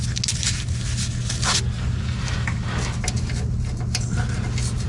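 A steel bolt with its lock washer and flat washer handled in gloved fingers, giving a few small clicks, the sharpest about half a second in, over a steady low hum.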